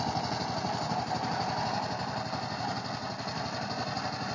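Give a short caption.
Two-wheel power tiller's single-cylinder diesel engine running steadily under load while the tiller works the soil, with a rapid, even beat, growing gradually fainter.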